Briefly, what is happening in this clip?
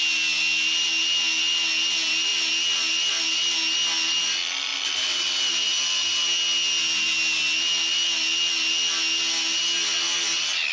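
Ryobi angle grinder grinding away wood to cut a notch in a timber beam, with a steady high-pitched whine.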